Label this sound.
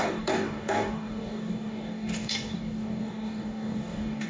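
hammer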